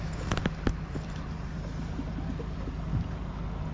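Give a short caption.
Steady low rumble and hum on a fishing boat.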